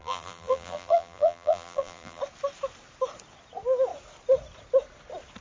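Quail calling in a rapid series of short, clipped notes, several a second, a few of them rising and falling.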